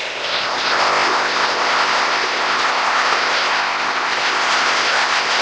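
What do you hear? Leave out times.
Motorcycle ride recorded on a bike-mounted camera.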